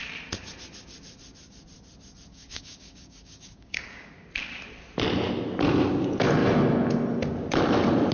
Maribor, Koroska cesta, Vinarjski potok - Jamming with location / another triggering acoustics session
No artificial processing, just playing with interesting naturally occuring echoes of a sub street passage. Part II - more stomping.
15 August 2012, ~23:00